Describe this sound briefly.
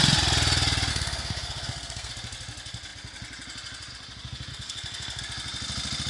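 1941 BSA WM20's 500 cc side-valve single-cylinder engine running at low speed with an even beat of exhaust pulses as the motorcycle is ridden past.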